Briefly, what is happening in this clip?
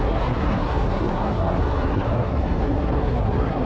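Steady wind rush buffeting the microphone of a camera moving with road cyclists at speed.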